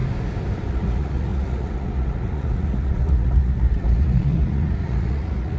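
Car engine and road noise heard from inside the cabin while driving: a steady low rumble, with the engine's pitch rising slightly about four seconds in.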